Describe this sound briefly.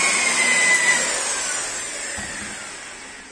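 Electric rotary car polisher with a foam pad running on a car door's paint. Its whine holds steady.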